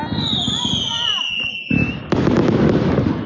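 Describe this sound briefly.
Fireworks going off.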